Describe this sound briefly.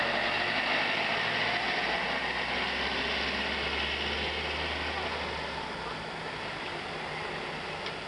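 Street traffic noise: a steady rumble of passing vehicles.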